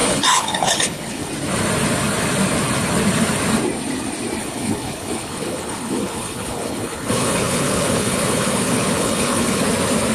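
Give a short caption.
Gas-canister camp stove burning under a kettle: a steady hiss and roar from the burner. Its level changes abruptly several times, and a few light clicks come through.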